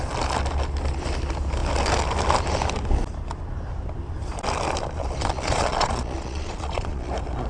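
Thin plastic grocery bag rustling and crinkling as it is pushed into a fabric motorcycle tail bag, then the bag's zipper being pulled near the end, over a steady low rumble.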